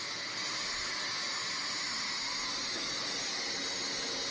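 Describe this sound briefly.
Bissell Lift-Off Deep Cleaner Pet upright carpet cleaner running steadily through a cleaning pass over carpet: a loud, even suction-motor noise with a high whine.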